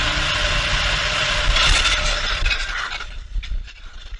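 Car at speed with a loud rushing roar of road and wind noise. It swells about two seconds in with sharp impacts, then dies down into scattered knocks and clatter as the car crashes.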